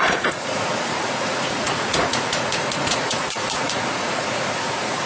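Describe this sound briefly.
Chopped garlic frying in olive oil in a nonstick frying pan, a steady sizzle, with metal tongs scraping and clicking against the pan. Later, tomato sauce sizzles in the pan as it is stirred with the tongs.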